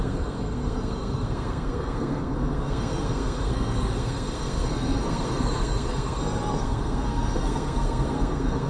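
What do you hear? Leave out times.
Double-stack intermodal freight train's well cars rolling past, a steady rumble and clatter of steel wheels on rail.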